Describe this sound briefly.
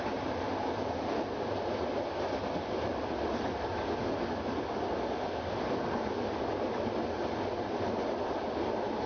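Passenger train coach running along the track, with a steady rolling noise of wheels on rails, heard from the rear of the train.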